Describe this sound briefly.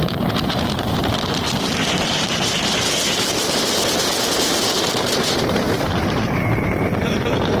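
Strong wind blowing hard against the microphone, a steady low rumble.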